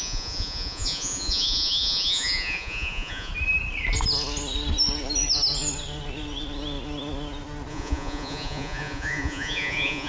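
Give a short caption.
Repeated bursts of high chirping over a steady low hum.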